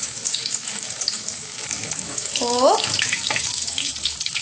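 Boneless milkfish (bangus) fillets frying in hot oil in a wok: a steady sizzle with fine crackling and spattering.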